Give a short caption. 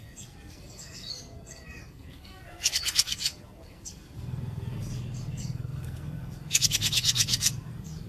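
Jenggot mini songbird singing in its cage.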